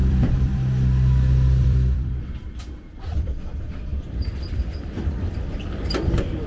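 Subway train standing at a station: its steady low hum cuts out about two seconds in. A thud follows as the doors open, then platform noise with scattered sharp clicks, the loudest about five and a half seconds in.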